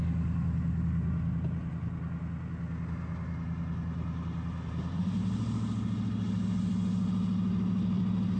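Pickup truck engine droning steadily inside the cab under the load of towing a van on a trailer. About four and a half seconds in, the engine note steps up in pitch and holds at the higher speed.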